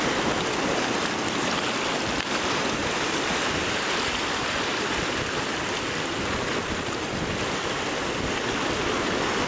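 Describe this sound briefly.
Ocean surf washing in over a shallow rocky shoreline, a continuous rush of breaking and draining waves, with wind buffeting the microphone.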